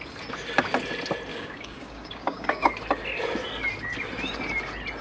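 Scattered clicks and knocks from a water pump being wiggled and worked off its locating dowels on a BMW N47 diesel engine, mostly in the first half. Birds chirp in the background in the second half.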